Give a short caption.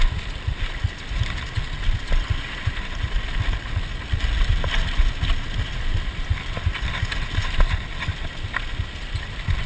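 Mountain bike riding over a rough dirt and rock singletrack: a steady rumble of the tyres and frame over the ground, with frequent rattles and clatters of the bike over bumps.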